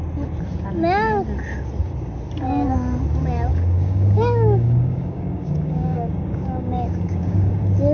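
Car driving, with engine and road noise as a steady low drone inside the cabin that rises in pitch a couple of times. Over it come about six short high-pitched cries, each rising and falling.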